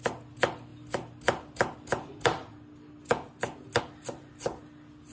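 Knife slicing green onions on a plastic cutting board: a run of sharp taps on the board, about three a second, with a short pause a little after halfway.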